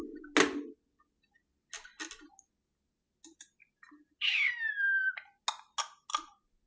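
Scattered clicks of a computer mouse and keyboard, coming closer together in the last couple of seconds. Two sharp knocks sound just after the start, and a short falling squeak-like tone about halfway through.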